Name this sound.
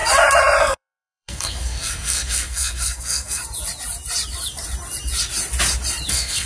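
hand file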